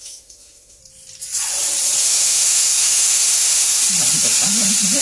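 Wet ground chili-and-tomato sambal hitting hot oil in a wok: a sudden loud sizzle about one and a half seconds in that stays steady as it fries.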